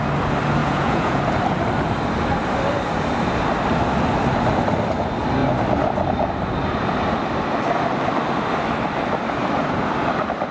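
Steady city street traffic noise as a light-rail tram rolls past through a junction, with cars passing close by.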